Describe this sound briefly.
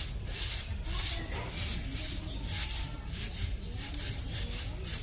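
Soft grass hand broom sweeping dust off a bare concrete floor.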